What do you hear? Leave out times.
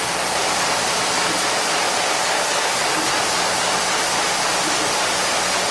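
Collated screw assembly machine and its screw bowl feeder running at full production speed: a loud, even, unbroken mechanical rush with a steady low hum beneath it.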